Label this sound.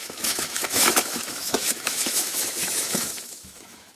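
packing peanuts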